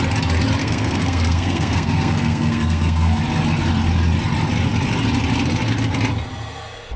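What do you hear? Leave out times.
Supercharged engine of a square-body Chevrolet pickup running at a steady idle, a deep even hum heard from behind the truck near its exhaust.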